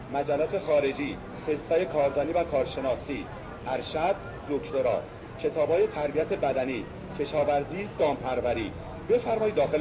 Tehran Province, Tehran, District, Enghelab St, No., Iran - Book sellers on the street